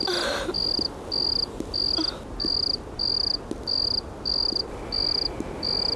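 Crickets chirping in an even rhythm, short high chirps about two a second.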